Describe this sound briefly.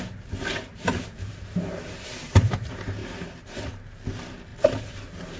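Wet, soapy foam sponges pressed and rubbed by gloved hands against a stainless steel sink, making irregular squishing and rubbing strokes.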